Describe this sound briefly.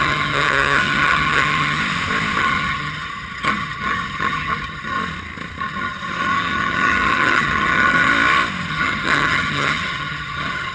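Honda CRF250R's single-cylinder four-stroke engine being ridden hard, revving up and down again and again as the rider works the throttle and gears, heard from an on-board camera.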